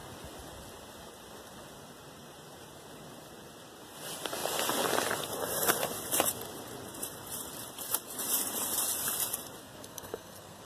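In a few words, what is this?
plastic bag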